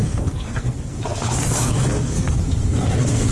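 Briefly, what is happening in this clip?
Wind buffeting the microphone as a steady low rumble.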